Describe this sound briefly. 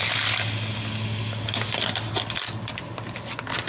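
Paper-and-plastic candy packet being handled and torn open: crinkling.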